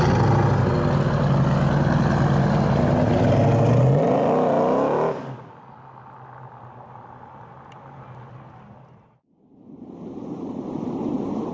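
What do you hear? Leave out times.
Procharger-supercharged 440 big-block V8 of a 1972 Plymouth 'Cuda running loud and steady.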